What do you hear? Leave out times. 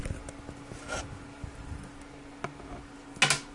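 Hard plastic clicks and knocks from handling a Tiko 3D printer's plastic housing.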